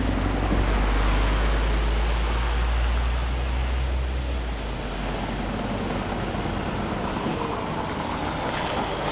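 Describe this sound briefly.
Straight-piped 14-litre V8 of a Scania 143H tipper truck, a deep, loud exhaust rumble that grows heavier as the truck drives up and passes close by, among other road traffic.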